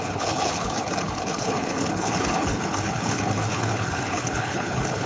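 Countertop blender running steadily, its motor whirring as it purées a liquid mixture.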